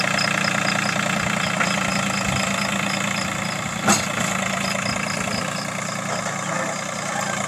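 John Deere 3028 EN mini tractor's 28 hp three-cylinder diesel engine running steadily under load as it hauls a trailer loaded with firewood. A single sharp knock sounds about three and a half seconds in.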